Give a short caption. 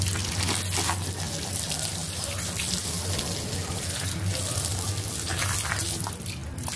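Water running and splashing steadily, with a low hum underneath.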